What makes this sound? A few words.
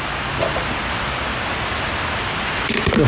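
bucket lid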